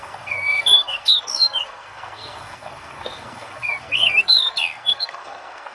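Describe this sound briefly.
Pied bushchat (jidengan) singing short phrases of quick, sliding whistled notes, about six phrases separated by pauses, over a steady background hiss.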